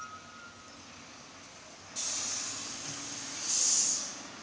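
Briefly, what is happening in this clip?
Bus's pneumatic folding front door opening.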